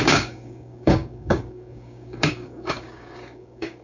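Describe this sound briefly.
Hard knocks and clatters of a slotted wooden soap-cutting box being handled.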